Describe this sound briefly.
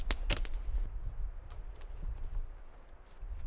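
Small forest axe striking a dead spruce pole, knocking off branch stubs.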